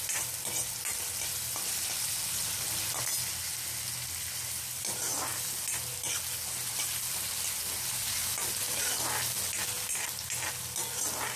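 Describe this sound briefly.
Chopped onion and crushed garlic sizzling steadily in hot oil in a kadai, with a metal spatula scraping and tapping against the pan as the onions are stirred.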